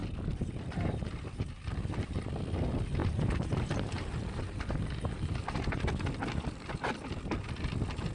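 Electric mountain bike rolling down a loose rocky trail: tyres crunching over stones and the bike rattling with many small knocks and clicks over a constant low rumble.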